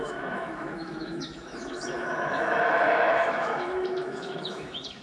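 Howler monkeys roaring, a hoarse chorus that swells to a peak about halfway through and then fades, with birds chirping over it.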